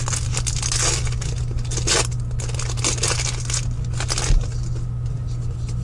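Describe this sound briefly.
Foil wrapper of a hockey trading card pack crinkling and tearing as it is opened, in several bursts, with cards being handled. A steady low electrical hum runs underneath.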